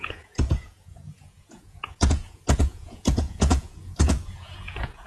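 Computer keyboard keystrokes typing a number: a dozen or so separate, unevenly spaced clicks.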